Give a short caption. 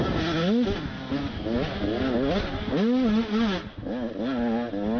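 Supermini motocross bikes racing, their engines revving up and down again and again, rising and falling in pitch throughout.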